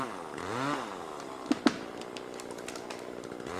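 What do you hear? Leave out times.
Chainsaw engine revving in repeated bursts, each rising and falling in pitch.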